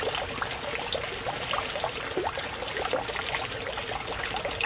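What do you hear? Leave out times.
Small pump-driven pond fountain: water from its jet splashing and trickling back onto the pond surface, a steady, even splashing with countless small droplet ticks.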